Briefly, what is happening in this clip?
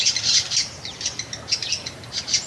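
Small songbirds chirping and twittering in quick strings of short, high calls.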